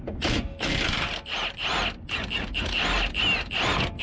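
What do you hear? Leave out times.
Hand wrench working the 21 mm frame-side upper track bar bolt loose on a Jeep JL Wrangler's front suspension: a long string of irregular metallic clicks and scrapes.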